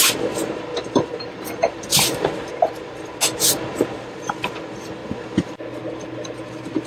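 Light clicks and taps of metal parts being handled as a ribbed drive pulley is fitted onto a power steering pump's shaft: a few sharp clicks and scattered lighter ticks over a faint steady hum.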